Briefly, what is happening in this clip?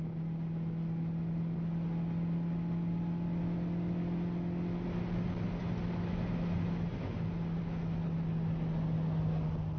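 Car at steady motorway cruising speed, heard from inside the cabin: a constant low engine drone over road and wind noise.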